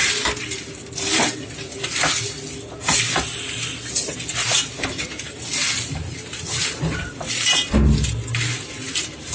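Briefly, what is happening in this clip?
Hands mixing crushed papdi and chopped vegetables in a steel plate: irregular crackling rustles of the crisp pieces and scraping on the metal.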